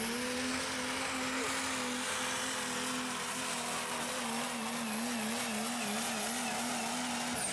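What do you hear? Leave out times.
Dodge Ram's Cummins turbo-diesel engine at full throttle pulling a weight sled, with a high, steady turbo whistle over the engine.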